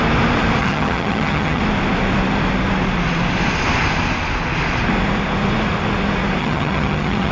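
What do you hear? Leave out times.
Jet ski engine running under way, over a steady hiss of water and wind.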